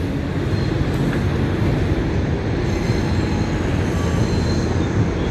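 Steady low rumble of the R169 diesel-electric locomotive running with the coupled EMU3000 train set, heard at a distance, with faint brief high squeals on top.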